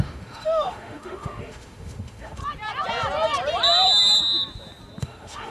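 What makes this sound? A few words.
whistle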